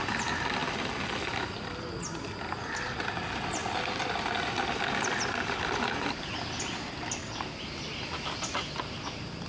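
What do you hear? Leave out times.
Small RC cardboard tractor driving over rough asphalt.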